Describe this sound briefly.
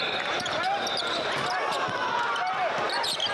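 Live basketball game sound in a gym: many overlapping voices of players and spectators calling and chattering.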